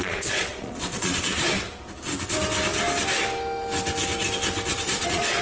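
Kitchen knife cutting through a raw onion and tapping the cutting board, in quick runs of strokes with a short pause about one and a half seconds in.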